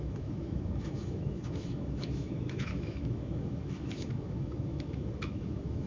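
Knife slicing tomatoes on a wooden cutting board: soft, irregular cutting strokes, about two a second, over a steady low background hum.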